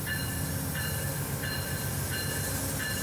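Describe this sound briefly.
Amtrak P42DC Genesis diesel locomotive approaching slowly.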